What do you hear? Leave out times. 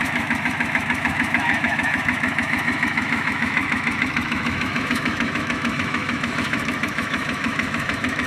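Single-cylinder diesel engine of a two-wheel walking tractor running steadily with a fast, even chug.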